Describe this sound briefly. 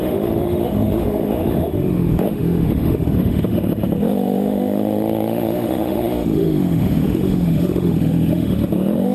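Motocross bike engine heard on board at racing speed, revving up and dropping back over and over as the rider accelerates and shifts through the gears.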